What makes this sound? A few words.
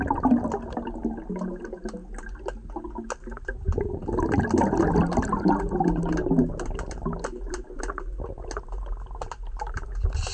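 underwater water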